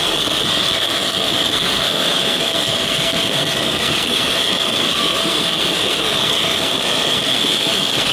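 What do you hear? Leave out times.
Bell UH-1 Huey helicopter heard from inside the cabin: a steady rush of turbine and rotor noise with a high whine.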